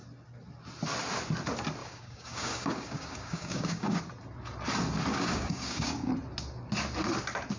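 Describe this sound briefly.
Cardboard boxes being torn open, folded and flattened by hand, with crackling paper and plastic packaging and frequent knocks of cardboard on cardboard, over a steady low hum.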